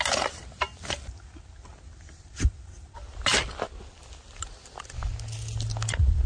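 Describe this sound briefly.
Loose flat stones being picked up, knocked together and set down on a dry-stone wall, in scattered sharp clacks, with crunching of dry grass and gravel underfoot.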